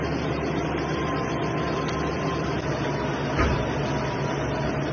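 Steady mechanical hum of kitchen machinery, with a single low thump about three and a half seconds in.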